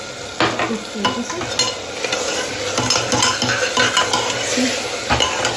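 Metal spoon stirring and scraping a sizzling tomato and onion sauce in an open pressure cooker, with frequent sharp clinks of the spoon against the pot over a steady frying sizzle.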